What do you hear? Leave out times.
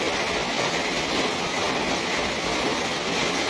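Steady rain falling, an even hiss.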